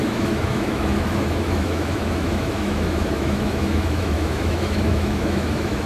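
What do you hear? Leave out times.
Steady low engine hum with city street traffic noise.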